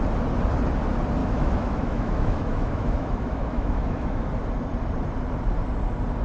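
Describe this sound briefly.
Motor vehicle engine pulling away.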